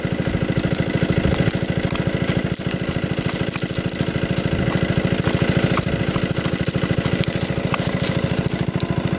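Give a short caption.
A small engine running steadily, with light crackling and rustling of a cast net and plants being handled close by.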